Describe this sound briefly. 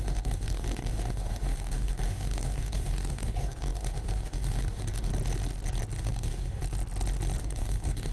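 Wheels rolling over Belgian block paving: a loud, dense rattling rumble full of small knocks from the stone setts.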